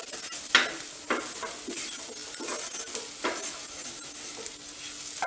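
A spatula scraping and stirring soya chunks being dry-roasted in a frying pan over low flame, in irregular strokes over a steady sizzle.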